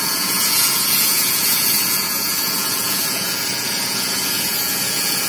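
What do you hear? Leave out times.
Band saw running and cutting wood as a wooden stick is turned against the blade: a steady, high-pitched hissing whine.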